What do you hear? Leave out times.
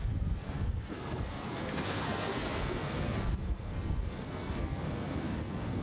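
Wind buffeting the microphone over the wash of sea waves against a concrete tetrapod breakwater.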